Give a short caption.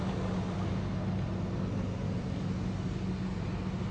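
Roll-off truck's engine idling steadily, a low even hum that does not change.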